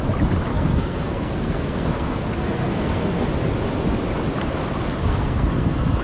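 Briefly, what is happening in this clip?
Wind buffeting the microphone over water splashing and dripping from stand-up paddleboard paddle strokes.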